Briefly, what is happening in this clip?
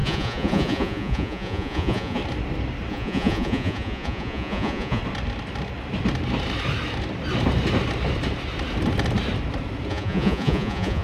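Running noise of a Tsuyama Line diesel railcar at speed, heard from inside the carriage. The wheels and rails make a steady rumble.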